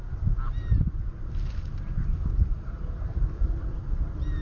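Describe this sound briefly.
Canada geese honking: many short, scattered calls throughout, over a steady low rumble.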